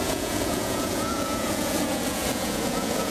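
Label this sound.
balloon burner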